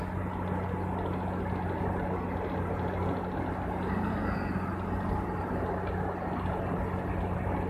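Steady engine and road drone of a car, heard from inside the cabin.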